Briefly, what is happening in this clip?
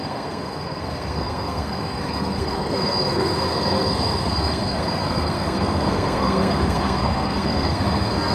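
Trams running past on curved street track.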